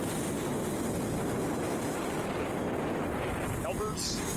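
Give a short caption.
Double-stack intermodal container train rolling past on curved track: a steady rumble and rattle of wheels and cars.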